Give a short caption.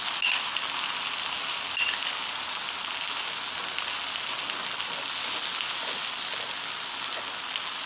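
Thick-sliced bologna frying on an electric griddle: a steady sizzle.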